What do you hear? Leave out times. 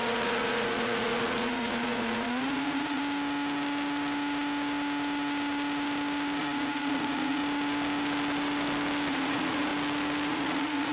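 Techone Angel EPP foam RC plane with its electric motor off: wind rushes over the onboard camera's microphone in a glide, growing louder as the plane gathers speed.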